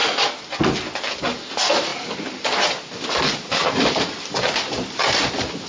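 Footsteps of people climbing a staircase: a run of uneven thuds, about one or two a second.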